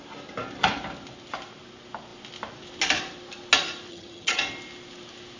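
Corn tortilla pieces sizzling in hot coconut oil in a frying pan while a utensil stirs them, knocking against the pan four or five times with a short metallic ring.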